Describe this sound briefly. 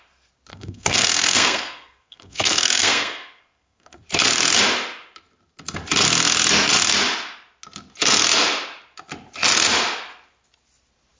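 A handheld power driver runs the front differential case bolts in with short squeezes of the trigger.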